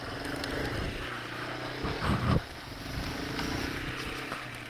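Engine of a 1989 Yamaha Moto-4 250 ATV, a single-cylinder four-stroke, running steadily under way on a dirt road, with a brief loud low rumble about two seconds in.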